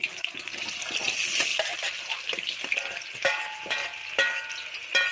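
Potato chunks sizzling as they hit hot oil in a kadai, a steady frying hiss. A metal spatula scrapes and knocks against the metal pans, with three ringing clanks in the second half.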